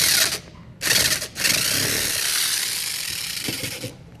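Chicago Electric compact reciprocating saw cutting through a plastic bumper trim piece in three bursts: two short ones, then a run of about two and a half seconds that fades before it stops.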